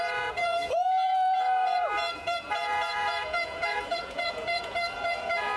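Several car horns honking at once, with many short toots overlapping and one long held blast about half a second in. Shouting voices join in near the end.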